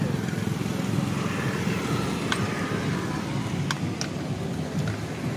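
An engine idling steadily with a low, even rumble, with a few light metallic clicks partway through.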